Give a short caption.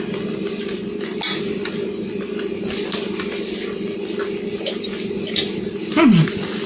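Clear plastic freezer bag crinkling and rustling in irregular spells as grilled eggplant, peppers and tomatoes are packed into it, with a few sharp clicks.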